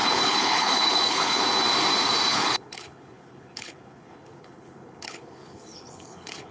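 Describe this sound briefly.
Boeing 747's four jet engines at high thrust, heard from directly behind the aircraft: a loud, steady jet-blast noise with a thin high whine on top.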